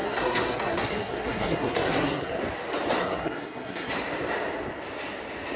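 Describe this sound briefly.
R160 subway train accelerating out of the station.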